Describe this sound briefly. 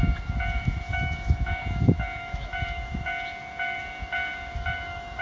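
Railway level-crossing alarm ringing steadily, with gusty wind rumbling on the microphone.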